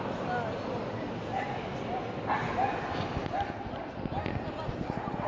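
A dog giving a series of short yips and whines over the steady murmur of a crowd in a large hall.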